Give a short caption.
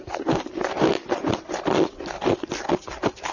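Chunks of ice being bitten and chewed close to the microphone.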